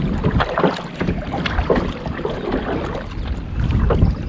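Kayak paddle strokes: the blades dipping and splashing in the water, with drips, over a low rumble of wind on the microphone.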